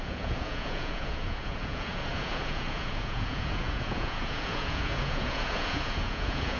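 Water coaster raft with two riders sliding through an enclosed flume tube, with water rushing and splashing around it in a loud, steady rush of noise.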